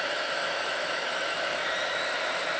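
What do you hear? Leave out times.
Electric heat gun blowing hot air over freshly poured resin to blend and marble the pigments.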